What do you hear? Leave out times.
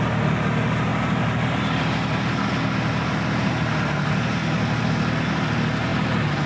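Sonalika tractor's diesel engine running steadily at an even speed, heard close up from the driver's seat as the tractor works through a muddy, flooded paddy field.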